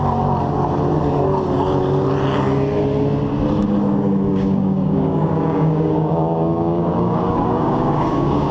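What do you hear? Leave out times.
Race cars passing on the circuit one after another, their engines revving and changing pitch as they go by and accelerate away.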